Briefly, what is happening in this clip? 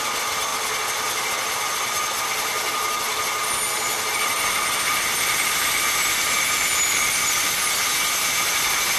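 Vertical bandsaw running with a steady whine while its blade cuts through a brass block to part off a machined piece.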